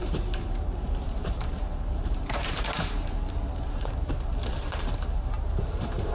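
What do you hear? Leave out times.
Footsteps rustling in dry forest leaf litter and the knocks and scrapes of a long deadwood pole being lifted upright.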